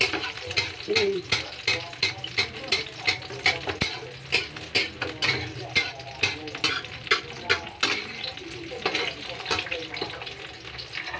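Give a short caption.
Two eggs frying in oil in an aluminium wok: a steady sizzle with frequent sharp pops and ticks, and a spatula scraping against the wok.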